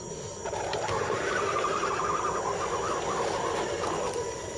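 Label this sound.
RC truck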